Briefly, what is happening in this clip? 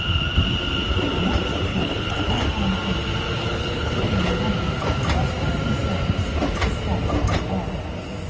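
Greater Anglia Class 720 electric multiple unit running past on the far track. There is a steady, high-pitched whine in two pitches over the rumble and clicking of its wheels on the rails.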